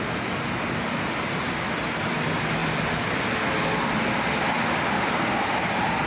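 Steady city traffic noise: a continuous rumble of passing vehicles, with a faint engine hum rising slightly in the middle.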